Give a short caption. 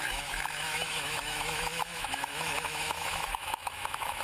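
Motocross bike engine revving hard, its note rising and falling with throttle and gear changes as it races around a dirt track, heard close up from a camera on the rider, with wind rushing over the microphone.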